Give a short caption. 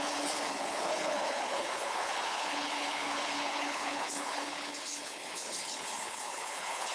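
Electric multiple unit (EMU) local train running past at close range: a loud, steady rumble of wheels on rail. A low droning tone pulses on and off in two spells.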